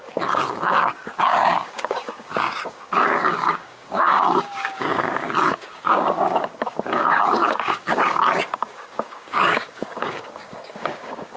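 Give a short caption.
Two Bernese Mountain Dog puppies growling at each other while play-wrestling, in a rapid run of short rough bursts.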